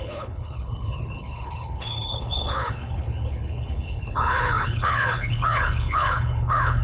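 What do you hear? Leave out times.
Crows cawing.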